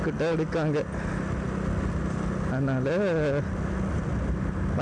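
Motorcycle engine running steadily while riding along at road speed, with wind rushing over the bike-mounted microphone.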